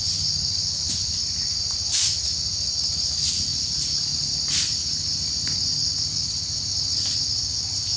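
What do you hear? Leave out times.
Steady high-pitched chorus of insects, with a few sharp clicks or snaps.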